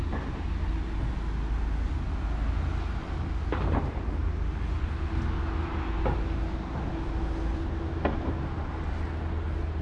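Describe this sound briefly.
Urban outdoor ambience: a steady low rumble of road traffic.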